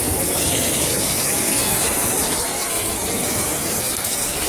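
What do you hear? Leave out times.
Sea waves breaking and washing over a pebble beach.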